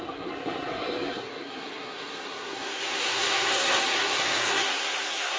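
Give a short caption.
E6-series Tohoku Shinkansen train passing at speed.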